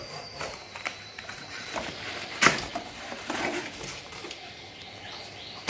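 Cardboard packaging being handled: scattered rustles and light knocks, with one sharp knock about two and a half seconds in.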